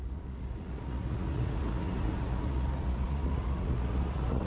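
Street traffic noise beside a bus lane, with TransMilenio buses and motorcycles running close by. A faint whine rises slightly a little past the middle.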